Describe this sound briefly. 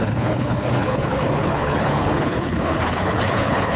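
DÜWAG articulated tram running on street track, its wheels rumbling and clicking over the rails.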